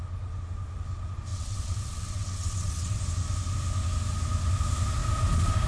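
Two GE AC4400CW diesel-electric locomotives approaching at the head of a freight train, their low engine rumble growing steadily louder, with a thin steady high whine above it.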